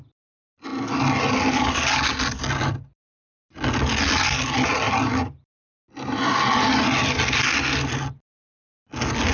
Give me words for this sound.
Sound effects > Other
Granular stone pushed onto a concrete surface. * No background noise. * No reverb nor echo. * Clean sound, close range. Recorded with Iphone or Thomann micro t.bone SC 420.